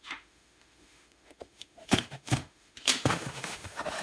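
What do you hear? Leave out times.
Plastic air-pillow packing and plastic wrap crinkling as a cardboard shipping box is opened and its contents handled.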